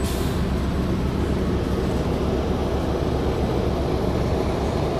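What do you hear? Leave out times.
A 2008 New Flyer transit bus's engine running steadily as the bus drives along, heard from inside the passenger cabin.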